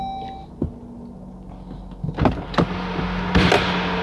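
A dashboard chime fades out, followed by a click. About two and a half seconds in, the 2024 Jeep Grand Cherokee's 3.6-litre Pentastar V6 is cranked and catches, then settles into a steady idle hum.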